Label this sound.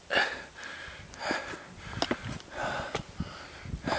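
breathing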